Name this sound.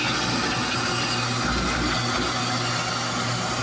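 skinning machine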